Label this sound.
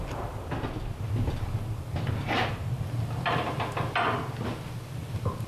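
wood stove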